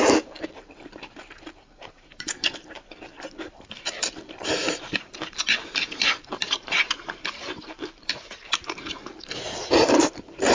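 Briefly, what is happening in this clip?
Close-miked eating: steady chewing with wet smacks and clicks, broken by a few louder noodle slurps.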